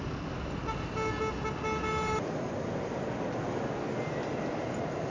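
Steady road traffic on a busy avenue, with a vehicle horn honking a few short times between about a half and two seconds in.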